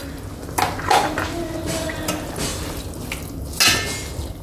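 Slotted steel spatula stirring thick prawn pickle in a metal pan, knocking and scraping against the pan with a few sharp clinks, the loudest about three and a half seconds in with a short ring.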